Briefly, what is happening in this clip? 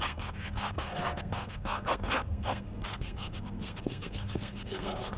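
Small paintbrush stroking blue paint over card paper: faint, quick, scratchy brush strokes, over a low steady hum.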